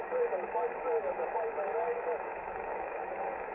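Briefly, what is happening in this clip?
Radio transceiver's speaker giving out a steady rush of band-limited static with a weak, wavering voice faintly audible under it: a distant station answering a call on a poor path.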